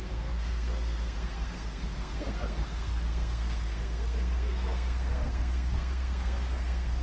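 Wind rumbling on the microphone of a boat under way, growing a little louder about halfway through, with faint voices now and then.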